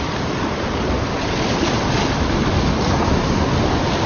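Rough sea surf breaking and washing over shoreline rocks in a steady rush, with wind buffeting the microphone.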